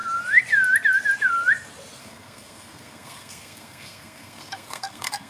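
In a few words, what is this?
whistle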